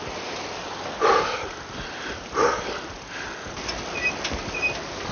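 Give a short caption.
Handbike rolling along a paved road, with steady tyre and outdoor noise.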